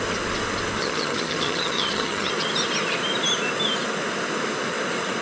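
A steady rush of river ambience, with a few short high bird chirps and a wavering trill about two to four seconds in.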